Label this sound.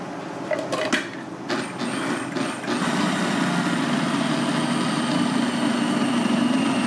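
food processor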